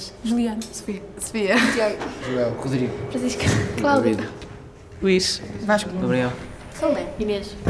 Av. Salgueiro Maia, Melgaço, Portugal - ATLAS I Melgaço
CASA DA CULTURA - ATLAS I Melgaço
som 1
Comédias do Minho - organização